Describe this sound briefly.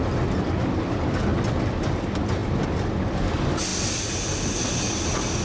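Electric mine ore train running through a rail tunnel, heard from the cab.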